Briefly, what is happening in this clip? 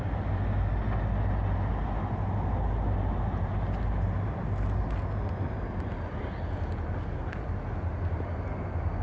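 Diesel locomotive rumbling low as it approaches.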